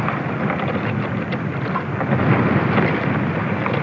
Urbanização Vila de Alva, Cantanhede, Portugal - The trunk of an Olive tree on a windy day
Contact mic placed on the trunk of an Olive tree during a windy day.